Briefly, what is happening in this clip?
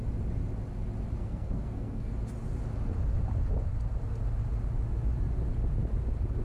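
Truck driving over a sandy track: a steady low rumble of engine and tyres with wind on the microphone and scattered knocks from bumps.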